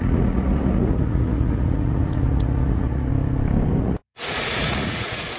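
Motorcycle engine running steadily at cruising speed, with wind rushing over the microphone. About four seconds in it cuts off abruptly to a steady hiss from a lidded frying pan cooking on a camp stove.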